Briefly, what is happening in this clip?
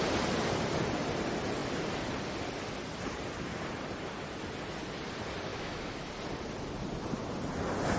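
Sea waves breaking and washing up a sandy beach.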